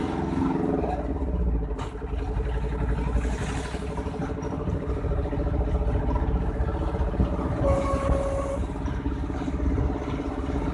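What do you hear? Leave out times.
Small road vehicle running along a road, heard from on board: a steady motor hum over road rumble.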